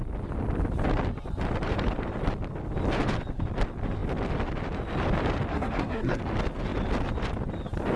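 Wind buffeting the camera's microphone: a heavy, gusting rumble that rises and falls.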